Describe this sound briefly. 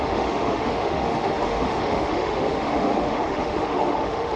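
Electric-hauled express train.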